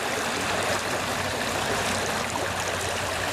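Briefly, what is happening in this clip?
Shallow creek running over rocks.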